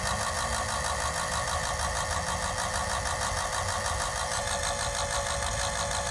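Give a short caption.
AirDog II electric diesel lift pump running on direct 12-volt power: it switches on abruptly and runs with a steady, high, buzzing whir. It runs fine on straight 12 volts, which points to a bad relay as the cause of its failure to prime.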